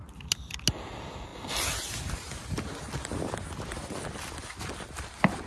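A firework rocket's fuse hissing after being lit, starting about one and a half seconds in and running on with scattered small crackles and clicks, with one sharper pop near the end.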